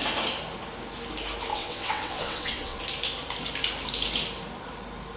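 Water running from a wall-mounted tap into a sink and splashing unevenly over cupped hands being washed. The splashing eases off about four and a half seconds in.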